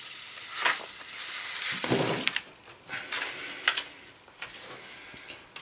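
Scissors cutting a sheet of thin polyester filter film, the stiff plastic rustling and crackling as it is handled, with a few sharp clicks along the way.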